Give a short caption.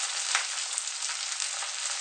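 Green chillies, ginger and garlic frying in hot mustard oil in a steel kadai: a steady sizzle with scattered small crackles.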